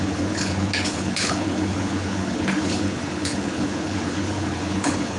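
Metal spoon stirring a thick curry in a pressure cooker pot, clinking sharply against the pot's side several times, over a steady low hum.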